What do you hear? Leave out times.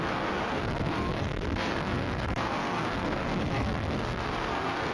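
Loud, steady wind rush buffeting the microphone of a camera riding on a high-power rocket in flight.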